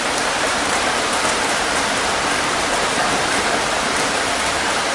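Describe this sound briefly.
Heavy rain falling steadily, a dense even hiss of drops on a hard surface.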